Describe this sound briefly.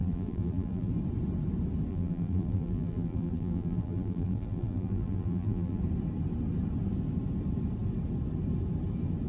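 Steady low cabin noise inside an Airbus A350-900 climbing out after takeoff: its Rolls-Royce Trent XWB engines at climb power and air rushing past the fuselage, heard from the cabin at an even level.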